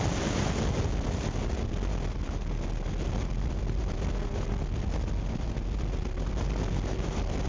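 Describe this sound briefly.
Onboard sound of a vintage Fiat race car at speed: its engine running hard under heavy wind buffeting on the microphone.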